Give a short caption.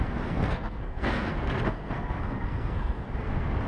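Loud wind buffeting a paraglider pilot's action-camera microphone in flight, gusting harder a few times.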